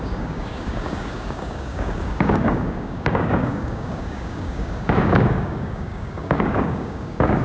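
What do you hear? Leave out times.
Aerial fireworks shells bursting overhead.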